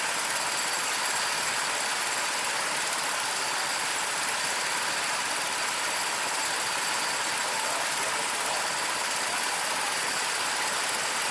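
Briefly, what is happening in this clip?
Go-kart motor running steadily.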